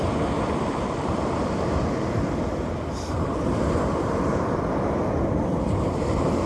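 Steady wind buffeting the microphone, a low rumbling noise with no let-up, with a brief hiss about three seconds in.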